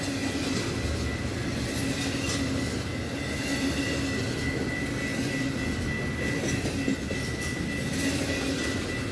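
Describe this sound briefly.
Diesel locomotive horn sounding in several blasts as the freight train comes up to the crossing.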